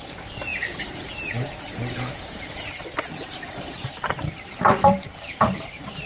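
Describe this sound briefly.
Birds chirping.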